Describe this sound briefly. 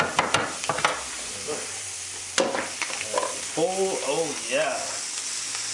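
Chef's knife cutting pineapple on a wooden cutting board.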